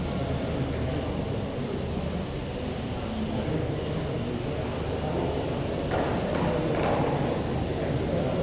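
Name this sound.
RC car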